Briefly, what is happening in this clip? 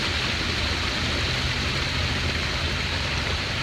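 Small creek water spilling over a low rock ledge into a pool.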